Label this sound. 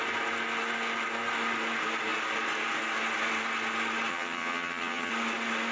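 mixer grinder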